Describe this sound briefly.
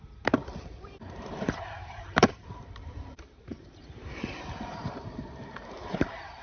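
Stunt scooter wheels rolling and carving over concrete skate-park ramps. Several sharp clacks of the scooter striking the concrete are heard.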